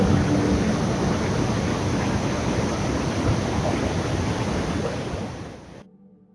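Whitewater of a flooded river rushing over the brink of a waterfall, a steady rush that fades out about six seconds in.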